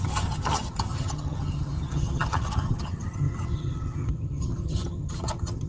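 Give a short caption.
Cordless drill fitted with a step (Christmas tree) drill bit: the chuck clicking as it is tightened.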